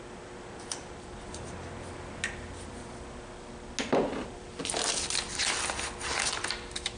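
A few small clicks, then a sharp knock a little past three and a half seconds in as glass shaker bottles are handled on the table. After that comes a couple of seconds of paper crinkling and rustling as a sheet of printed peel-off labels is handled.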